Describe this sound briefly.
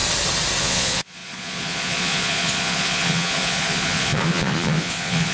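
A GWR tender steam locomotive starting away with a train of coaches.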